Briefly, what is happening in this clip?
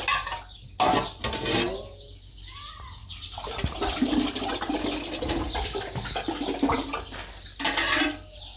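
Irregular knocks and clatter, like pots and utensils being handled.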